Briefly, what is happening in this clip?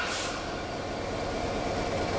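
GB Railfreight Class 66 diesel-electric locomotive's EMD two-stroke V12 engine running and slowly rising in pitch as it starts away with a heavy freight train.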